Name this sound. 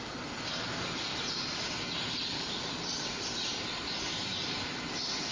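chirping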